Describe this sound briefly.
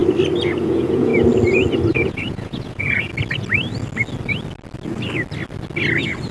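Crested lark singing: a long run of quick, slurred, twittering notes, on and off throughout.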